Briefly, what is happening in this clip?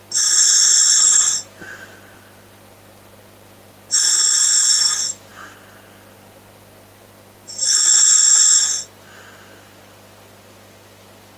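Breathing through a scuba regulator fitted to a Dräger full-face mask.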